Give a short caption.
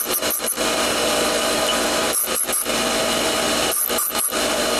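Bench grinder running, its wheel grinding the tip of a steel drill bit to resharpen it. The steady grinding sound is broken by a few short gaps.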